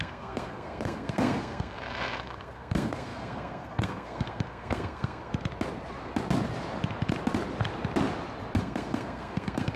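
Fireworks going off: an irregular string of sharp bangs and pops, at times several a second, with a hissing swell about one to two seconds in.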